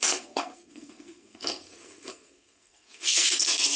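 A few light clicks and taps of plastic cabinet panels and connectors being handled. About three seconds in, a louder burst of rustling and scraping follows as the parts are moved about.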